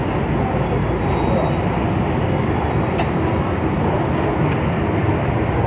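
Steady cabin noise of a Taiwan Railway EMU900 commuter train standing at a station: the even hum of its onboard equipment and air conditioning, with one short click about three seconds in.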